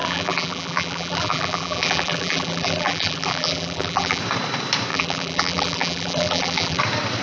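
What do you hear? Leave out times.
Irregular sharp clacks of field hockey sticks striking balls during a team practice, heard from across the pitch, over a low steady background hum.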